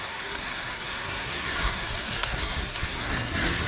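Wind rushing over the camera microphone and tyre noise from a recumbent e-trike rolling along a paved road, a steady, unsteadily gusting rush heaviest in the low end.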